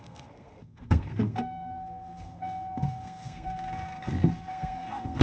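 Ford E250 van's driver door opening with a knock, then its warning chime sounding a steady tone, renewed about once a second, over rustling as someone climbs into the seat. The chime stops as the door shuts with a thud near the end.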